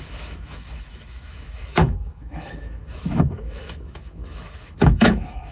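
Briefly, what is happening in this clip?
Needle-nose pliers clicking and scraping against a car door's metal edge as a small tab is gripped and worked loose. There are several sharp separate clicks.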